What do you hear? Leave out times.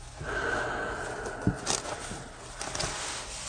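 Trading cards being handled and sorted through by hand: light rustling with a few sharp card clicks.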